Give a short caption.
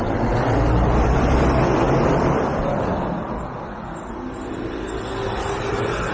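Road traffic: a car passes close by.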